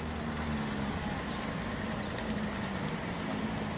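Street ambience: a vehicle engine running with a steady low hum, and footsteps on cobblestones.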